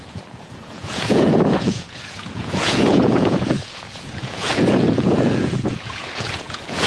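Wind buffeting the microphone in four rumbling surges about two seconds apart, over the wash of river water.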